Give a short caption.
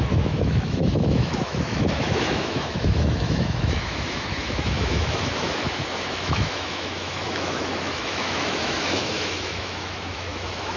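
Small, gentle waves lapping and washing up on a calm sandy shore.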